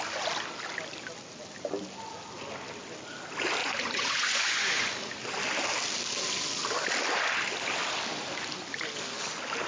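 Small Black Sea waves lapping and washing over a pebble shore, with two louder swishes about four and a half and seven seconds in.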